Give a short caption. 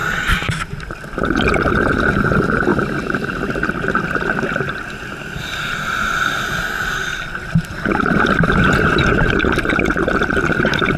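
Scuba regulator breathing heard underwater.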